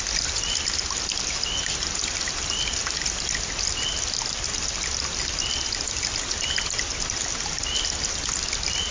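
Water trickling and pouring through a beaver dam, a steady crackly hiss full of small ticks. A short high call repeats about once a second over it.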